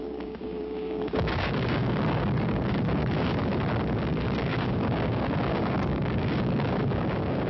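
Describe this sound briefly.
Atomic bomb test explosion on an old newsreel soundtrack.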